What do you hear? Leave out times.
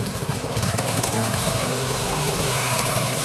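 Small motorised coconut-shredding machine running with a steady hum, shredding coconut flesh as it is pressed in.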